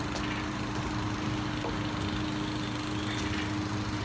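A steady low mechanical hum, like a motor running, with a few faint ticks over it.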